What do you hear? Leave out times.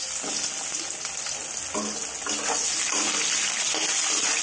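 Slices of pointed gourd and potato sizzling steadily in hot oil in a steel kadhai, with a metal spatula stirring and scraping against the pan, giving occasional clicks and knocks.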